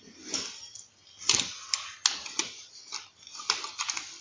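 Gear being packed into a fabric backpack: a string of irregular light clicks and knocks with fabric rustling as items are handled and put inside.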